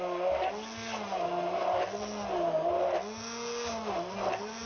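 Handheld immersion blender running in a tall beaker, puréeing cilantro and garlic with oil and white wine into a green mojo. The motor's pitch dips and recovers every second or so.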